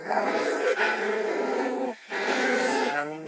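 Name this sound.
puppy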